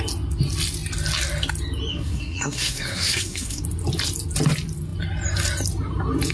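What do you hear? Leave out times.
Eating rice and dal by hand from a steel plate: soft wet squelching of the rice being mixed with the fingers, scattered sharp clicks of fingers and food on the metal plate, and chewing.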